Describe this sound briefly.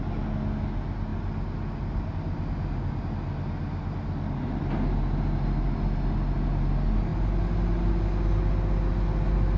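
Diesel engine of a 150-tonne Grove truck crane running steadily under hoisting load.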